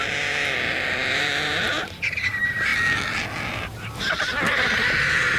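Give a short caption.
A crowd of vultures squabbling at a carcass.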